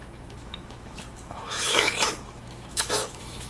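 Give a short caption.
Close-miked chewing and biting of soft golden kiwifruit: scattered small mouth clicks, with a few louder noisy bursts.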